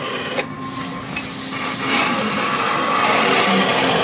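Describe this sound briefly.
Wood lathe running while a gouge cuts a spinning wooden spindle.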